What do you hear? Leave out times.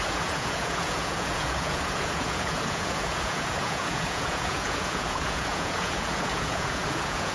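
A small mountain stream running over a low weir: a faint, steady rush of water.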